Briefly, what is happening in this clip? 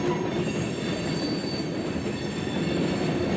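Long freight train of open-top hopper cars rolling past: a steady rumble and clatter of wheels on the rails, with a thin high wheel squeal coming and going above it.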